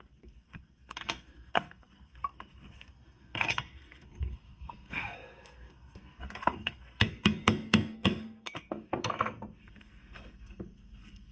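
Hand tools knocking and clicking against metal on a workbench as a screwdriver is worked against a small two-stroke string-trimmer engine and set down. There are scattered single knocks, then a quick run of about ten sharp clicks two thirds of the way through.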